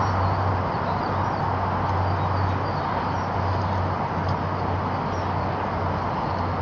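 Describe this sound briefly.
Steady outdoor background noise, with a small bird chirping faintly and repeatedly.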